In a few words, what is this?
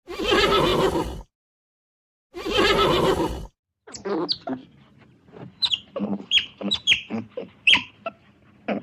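horse; otter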